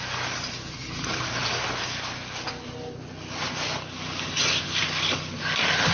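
Rustling and swishing of a puffy winter jacket's fabric as it is taken off and the arms are pulled out of the sleeves, louder twice near the end.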